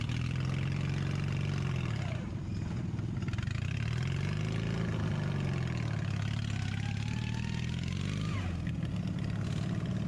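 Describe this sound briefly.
Lawn tractor engine on an off-road mud mower working hard up a steep muddy bank, its revs rising and falling several times as it pulls.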